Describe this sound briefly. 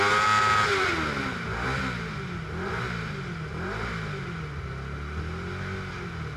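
Dune buggy engine revving in short blips.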